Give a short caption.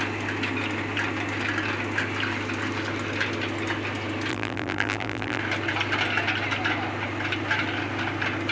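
Hydraulic excavator diesel engines running steadily while digging soil, with many short clicks and clatters over the engine hum.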